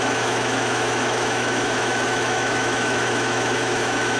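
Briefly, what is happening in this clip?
Film projector running: a loud, steady mechanical whir with a constant hum underneath.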